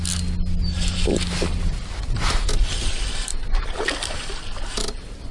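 Spinning reel being cranked while a hooked fish is reeled in toward a small boat, with wind on the microphone and water against the hull. A steady low hum stops about two seconds in.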